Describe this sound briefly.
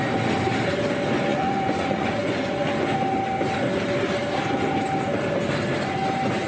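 Container freight train's loaded flat wagons rolling past over a level crossing, a steady rumble with clickety-clack of wheels on rail joints.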